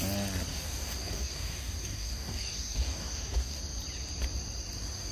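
Insects buzzing steadily in two high, constant tones, over a low rumble. A brief low, voice-like sound comes about a quarter second in.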